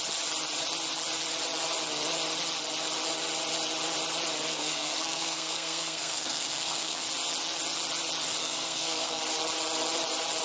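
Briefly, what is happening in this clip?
DJI Inspire 2 quadcopter's motors and propellers, heard from the camera it carries: a loud, steady whine of several pitched tones over a rushing hiss.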